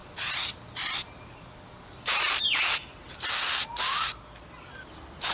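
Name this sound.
spray can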